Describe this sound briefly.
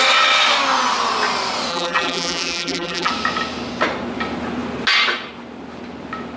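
Handheld electric drill running under load as its bit cuts into a steel plate, the motor whine wavering in pitch with the pressure.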